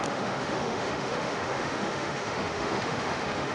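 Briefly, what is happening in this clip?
Wind rushing past an open vehicle window, with road noise from the moving vehicle.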